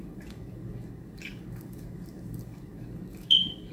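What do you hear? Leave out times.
Someone eating sauced chicken wings: soft chewing, lip smacking and sucking meat off the bones, scattered small clicks.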